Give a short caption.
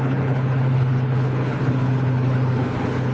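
Class 55 Deltic locomotive's twin Napier Deltic two-stroke diesel engines running steadily with a deep, even hum and no change in revs.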